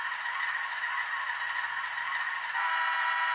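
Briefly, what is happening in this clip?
Sound-decoder audio from an HO-scale Kato Amtrak GE Genesis model locomotive running on the layout, first a steady diesel running sound with mechanical clatter.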